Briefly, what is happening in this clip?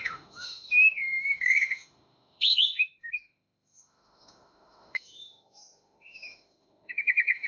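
White-rumped shama (murai batu) singing in separate phrases of clear whistles and quick trills.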